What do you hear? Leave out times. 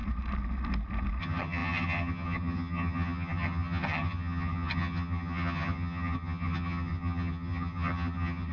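Steady low rumble of a mountain bike riding over a frozen, icy dirt trail: tyres crunching on the ground and wind buffeting the camera microphone.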